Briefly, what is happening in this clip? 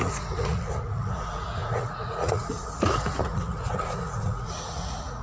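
Handling and rummaging noises from a handheld phone and a cardboard box of small items: scattered light clicks and knocks.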